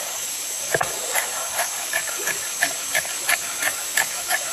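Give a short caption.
Kitchen knife chopping small red chilies on a wooden cutting board.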